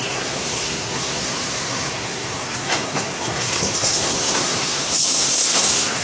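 Altair 115 AL shrink-wrapping machine running, a steady mechanical hum and hiss, with a click about two and a half seconds in and two loud hissing bursts of about a second each in the second half.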